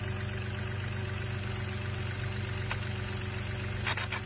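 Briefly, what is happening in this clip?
Car engine idling steadily.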